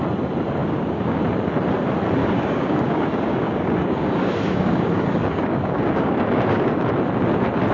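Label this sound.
wind noise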